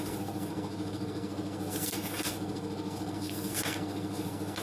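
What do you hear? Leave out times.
Short, light clicks and rustles at irregular intervals, from hands handling something at a desk, over a steady low hum.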